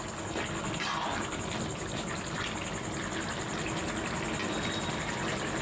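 Thin onion-tomato gravy simmering in a kadai while a flat metal spatula stirs it: a faint steady bubbling, a brief louder stir about a second in, and a few light clicks of the spatula against the pan.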